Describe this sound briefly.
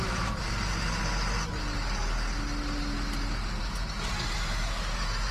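Fendt 926 Vario tractor's six-cylinder diesel engine running steadily, heard from inside the cab.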